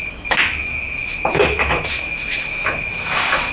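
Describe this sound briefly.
Pool balls clicking on a nine-ball table.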